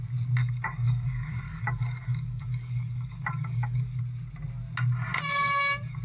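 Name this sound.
air horn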